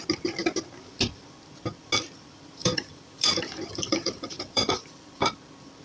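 Metal wire whisk beating cake batter in a glass bowl, clicking against the glass about five times a second at first. It then slows to scattered, louder taps and knocks, the loudest about three seconds in, and stops about five seconds in.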